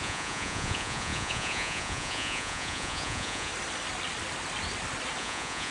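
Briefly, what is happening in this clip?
Steady, even hiss of outdoor ambience, like running water or wind.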